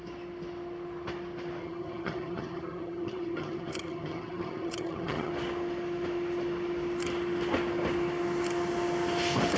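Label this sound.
electric train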